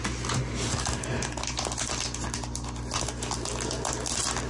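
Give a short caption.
A trading-card pack wrapper being handled and torn open.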